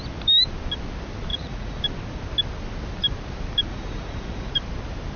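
Killdeer calling: one loud, wavering high call about half a second in, followed by a run of about seven short, high peeps, roughly two a second.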